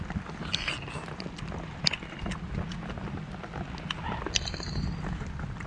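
Wet chewing and lip-smacking of someone eating roasted chicken by hand, with irregular sharp smacks, over a steady low rumble of wind on the microphone.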